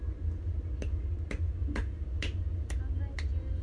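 Six light, sharp clicks of long fingernails, about two a second, over a steady low hum.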